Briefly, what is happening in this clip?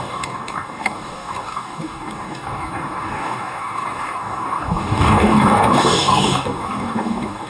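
Scuba diver breathing through a regulator underwater.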